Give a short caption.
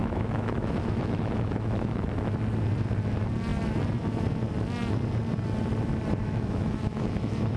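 DJI Phantom 2 quadcopter's electric motors and propellers, heard from the camera riding on it: a loud, steady buzzing whine whose pitch slides up and down several times as the drone manoeuvres, with some wind on the microphone.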